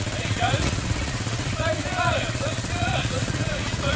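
Suzuki four-wheeler's engine running steadily at low revs as the ATV wades through deep, muddy water, with voices calling out over it.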